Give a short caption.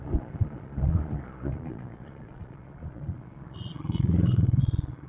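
Riding a motorcycle in city traffic: wind buffeting the microphone over engine and traffic noise.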